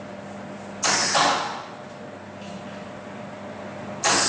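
Two short tack welds with an electric arc welder on the steel legs of a grill stand, each a sudden burst of hiss under a second long, about three seconds apart. A low steady hum runs underneath.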